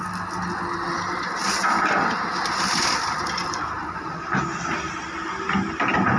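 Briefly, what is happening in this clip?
Wheeled excavator's diesel engine running steadily under hydraulic load.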